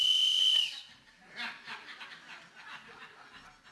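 A whistle held on one steady high note, cutting off about a second in, blown early as a signal. Soft chuckling from the audience follows.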